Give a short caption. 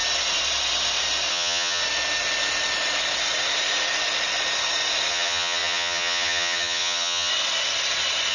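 Electric polisher running a sanding disc over wet glass to grind out fine swirl scratches: a steady motor whine with the hiss of the pad on the glass, its pitch wavering slightly now and then as the pad is worked.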